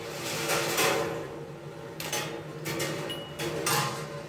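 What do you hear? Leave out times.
Glass marbles rolling and clattering along the stainless-steel wire tracks of a rolling ball sculpture, with irregular clicks and bunches of clatter as they drop between rails and swirl in the wire funnel, over a steady low hum.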